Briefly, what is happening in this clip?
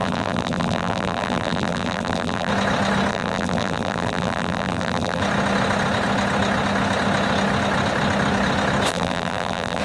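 Scania R620 hooklift truck's V8 diesel running steadily, driving the hydraulics as the hook arm folds down, a continuous hum.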